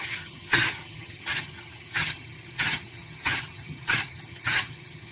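A fresh cucumber being julienned on a handheld plastic julienne grater: a steady run of short rasping scrapes, about seven strokes at roughly one every two-thirds of a second, each pass cutting thin strips.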